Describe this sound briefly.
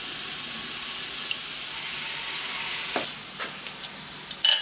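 Steady fizzing hiss from a hot parkerising (phosphate) bath with a steel part hanging in it on a wire.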